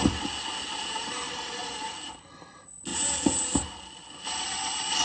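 Milwaukee M18 FID2 impact driver running in its screw mode, driving a screw into a wooden block: a steady high motor whine that stops about two seconds in and starts again under a second later, louder at first.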